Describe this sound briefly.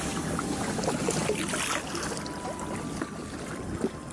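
Seaside night ambience at the water's edge: continuous washing of sea water and wind on the microphone.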